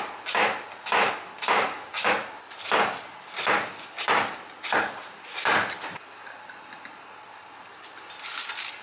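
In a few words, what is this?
knife chopping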